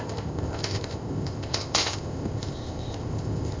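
Light plastic clicks and knocks as a VDSL faceplate is pulled off an NTE5 telephone master socket, the sharpest couple about halfway through, over a steady low hum.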